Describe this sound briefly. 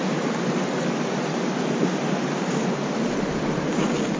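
The Sense river rushing steadily, a constant wash of flowing water.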